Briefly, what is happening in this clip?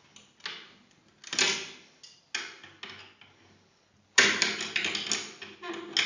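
Hand wrench tightening a bolt through a wooden chair frame: irregular metal clicks and scrapes.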